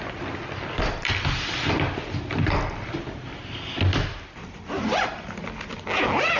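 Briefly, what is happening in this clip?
A red hard-shell suitcase being handled: its zipper is pulled and the case is set down on a counter with several sharp thunks.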